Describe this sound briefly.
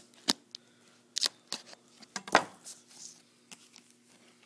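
Cardboard box being handled and opened: packaging rustling and crinkling, with a few sharp knocks.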